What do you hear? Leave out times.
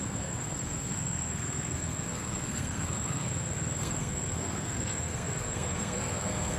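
Insects droning: one unbroken, steady high-pitched tone over a low outdoor rumble, with a few faint clicks.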